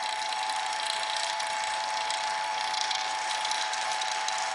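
Hobart A200 mixer running with its gearbox open: the electric motor and meshing gear train give a steady whine with a whirring clatter, as grease is packed into the turning gears.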